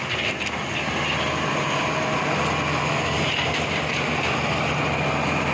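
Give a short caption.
Heavy diesel construction machinery running: the engines of a SANY crawler excavator and a Shantui SL50W-2 wheel loader drone steadily while they work, with scattered knocks and clanks.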